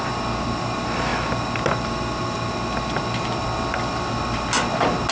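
Steady hum of a biosafety cabinet's fan with fixed tones, under a light click about two seconds in and two sharp clicks near the end from handling a serological pipette and plastic centrifuge tube.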